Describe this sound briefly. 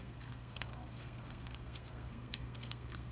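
Origami paper being folded and creased by hand: faint, scattered crinkles and clicks of the paper, over a low steady hum.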